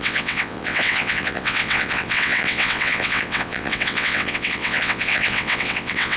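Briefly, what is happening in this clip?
Fast continuous typing on a KBD67 Lite 65% custom mechanical keyboard with a polycarbonate plate, plate and case foam, and lubed KTT Kang White linear switches: a dense stream of keystroke clacks with a few brief pauses.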